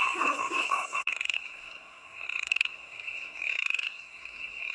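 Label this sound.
frog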